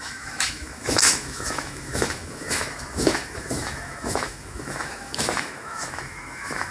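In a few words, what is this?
footsteps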